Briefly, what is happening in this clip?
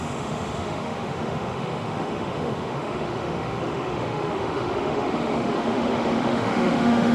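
Virginia Railway Express bilevel commuter train at the platform.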